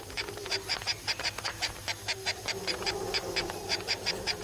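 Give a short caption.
Marsh ambience.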